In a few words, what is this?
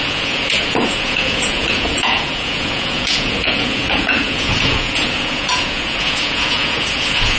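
rolling pin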